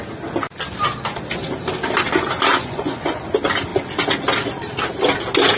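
A flock of domestic pigeons feeding: many light, irregular taps and clicks of beaks pecking at grain, mixed with low coos here and there.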